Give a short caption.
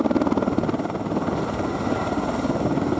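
Erickson S-64 Air Crane heavy-lift helicopter running steadily and loudly. Its rotor and turbine engines make a dense noise, with a thin steady high whine on top.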